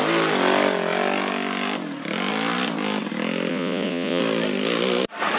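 Dirt bike engine revving up and down in quick, repeated swings under load. It cuts off abruptly about five seconds in, followed by a steadier, less distinct noise.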